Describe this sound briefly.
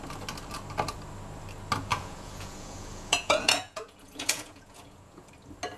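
A metal spoon stirring and clinking against a plastic measuring jug of water, egg, sugar and salt, stirred to dissolve the sugar and salt.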